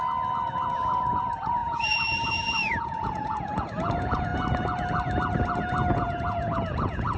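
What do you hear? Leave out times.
Race-side noisemakers: plastic horns sounding long, steady notes that step up and down in pitch and overlap.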